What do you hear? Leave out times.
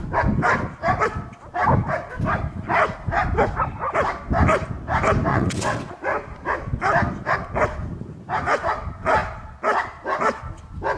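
German shepherd barking at a decoy during protection work.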